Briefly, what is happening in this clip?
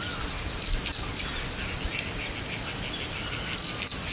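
Many birds chirping and calling in a mixed chorus, short notes and rising-and-falling calls overlapping throughout, over a steady high insect drone. Low wind rumble on the microphone at times.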